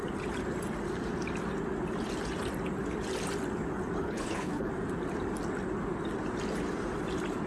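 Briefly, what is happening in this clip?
River water lapping at the bank: a steady low wash with faint small splashes and ticks scattered through it.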